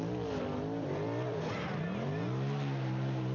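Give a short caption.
A tube-chassis UTV's engine revving hard under load as it claws up a steep hill, the revs rising and falling over and over as the throttle is worked.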